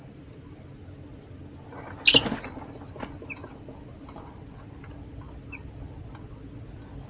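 Baby chicks in a plastic tote brooder scratching and pecking on the floor liner, making small scattered clicks, with one brief loud scrabble about two seconds in. Two faint short peeps come a little later.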